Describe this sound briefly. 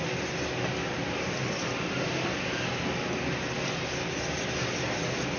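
A metal spoon stirring custard-powder batter in a steel bowl, with a few sharp clinks of spoon against bowl.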